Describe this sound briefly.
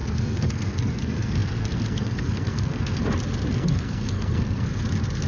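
Sleet pellets ticking steadily on the car's body and windshield, with a few louder ticks, over the car's steady low road rumble, heard from inside the cabin.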